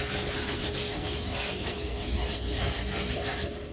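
A lint-free cloth rubbing wax into the surface of a wooden cutting board in repeated back-and-forth strokes, a soft scrubbing that dies away just before the end.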